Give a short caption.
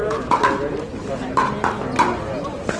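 Pickleball paddles striking a hard plastic ball.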